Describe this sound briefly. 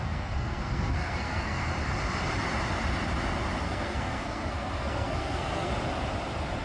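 Wind rumbling on the microphone over a steady hiss of surf washing onto the beach.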